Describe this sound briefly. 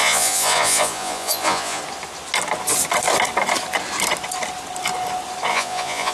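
Scattered light metallic clicks and rattles of the FN FAL rifle's gas block and barrel parts being handled, coming in small clusters separated by pauses.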